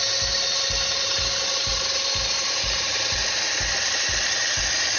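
Homemade battery-powered cutting machine running at speed: its 24 V electric motor belt-driving a small cutting disc, a loud, steady whine.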